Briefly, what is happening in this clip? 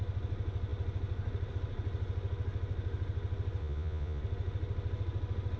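Yamaha Aerox 155 scooter's single-cylinder engine idling steadily.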